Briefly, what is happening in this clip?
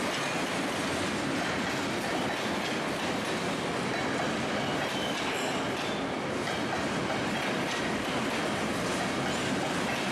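Freight train of steel gondola cars rolling past close by: a steady, unbroken rumble of steel wheels on rail, with the clack of wheels over rail joints and occasional faint wheel squeal.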